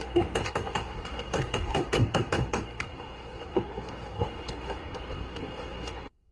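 A run of sharp clicks and light knocks, quick and dense for the first few seconds and sparser afterwards, over a faint steady hum. The sound cuts out briefly near the end, and an incoming-call ringtone starts just as it returns.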